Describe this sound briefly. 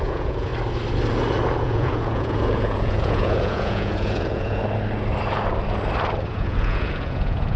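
Royal Navy AW159 Wildcat helicopter hovering low: a steady loud beat of the rotors over the twin-turboshaft engines' drone.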